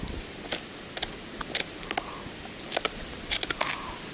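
Shiba Inu gnawing on a sika deer bone: irregular sharp cracks and crunches of teeth on bone, the loudest about two seconds in and a quick run of them near three and a half seconds.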